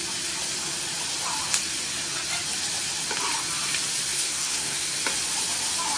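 A stir-fry of vegetables and sea snails sizzling steadily in oil in a frying pan while a wooden spatula turns it, with a few sharp clicks.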